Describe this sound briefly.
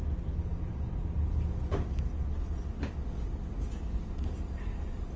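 Low, steady rumble of a city bus's engine heard from inside the cabin.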